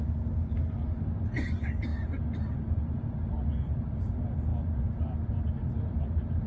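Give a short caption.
Steady cabin noise inside an Embraer ERJ 145 on approach: the drone of its rear-mounted Rolls-Royce AE3007 turbofans and airflow, with a steady low hum.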